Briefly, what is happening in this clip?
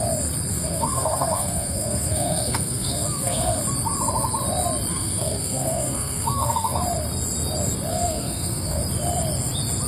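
Doves cooing over and over in short, low phrases.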